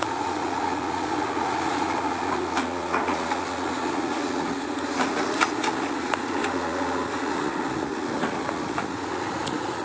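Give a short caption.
Komatsu PC220 hydraulic excavator running under load, a steady diesel engine and hydraulic hum, with scattered sharp knocks as the bucket digs into brush and soil.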